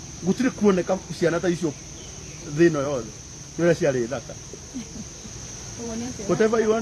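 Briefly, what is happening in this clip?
Crickets chirring in a steady, high, unbroken tone, under a conversation between two people that is louder than the insects.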